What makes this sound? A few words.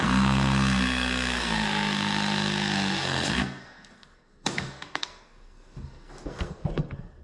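pipe cutter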